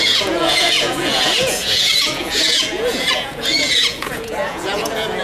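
Downy peregrine falcon chick giving repeated harsh, rasping screams while held in the hand for banding, the distress calls of a handled nestling. The calls come about one or two a second and thin out near the end.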